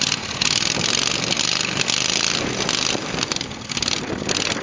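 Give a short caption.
Engine of a home-built Fokker Eindecker replica idling steadily on the ground, propeller turning, with a sound likened to a Harley's.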